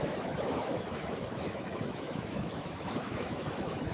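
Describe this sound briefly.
Water gushing in through the open sluices of a manual canal lock's upper gates: a steady rushing as the lock chamber fills.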